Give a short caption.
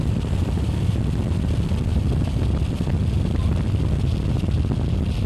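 Steady road and wind rumble of a car moving at speed, heard from inside the car.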